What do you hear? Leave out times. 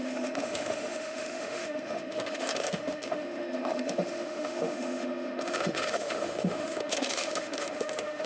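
Charcoal pencil scratching on paper in quick shading and hatching strokes, over a steady low hum.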